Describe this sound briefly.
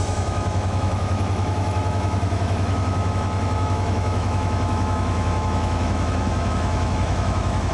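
Class 67 diesel-electric locomotive, with a two-stroke V12 diesel, hauling passenger coaches slowly past along the platform.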